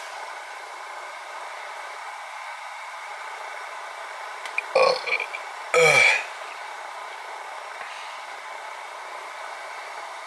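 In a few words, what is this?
burp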